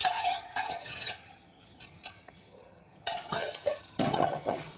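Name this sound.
spoon and bowl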